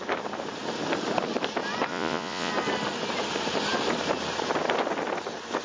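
Motorboat engine running steadily while it tows a parasail, with wind blowing across the microphone and water rushing in the wake.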